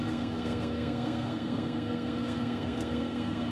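Airliner engines and airflow heard inside the passenger cabin: a steady loud drone with a constant hum.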